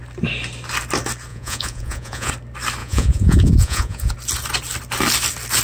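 Hands handling a small bamboo box and the plastic wrapping around the grinder inside it: scattered light clicks and plastic crinkling, with one short low bump about three and a half seconds in.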